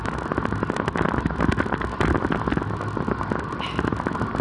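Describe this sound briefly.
Steady rushing wind noise on the microphone of a camera riding along on a road bicycle, mixed with road noise.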